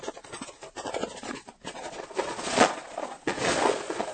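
Hands digging through a cardboard box full of small tumbling-media pellets, the pellets shifting and clattering in a dense, irregular stream of small clicks, loudest from about two and a half to four seconds in.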